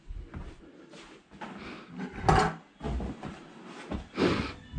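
Handling noises: a run of short knocks, scrapes and rustles, the loudest about two and a half seconds in and another near four and a half seconds.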